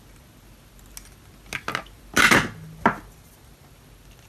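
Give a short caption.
Small plastic clicks and handling as a nylon zip tie is worked around a small circuit board.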